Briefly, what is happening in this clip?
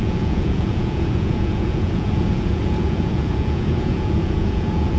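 Steady cabin noise inside a Boeing 787-10 descending on approach: a low engine and airflow rush along the fuselage, with a faint steady whine over it.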